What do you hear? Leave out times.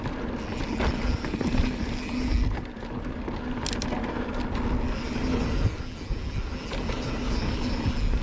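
Ride noise from a mountain bike at speed on a dry, dusty dirt trail: wind buffeting the camera microphone over tyres rolling and the bike rattling, a continuous uneven rush.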